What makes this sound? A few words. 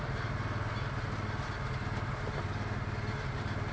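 utility vehicle engine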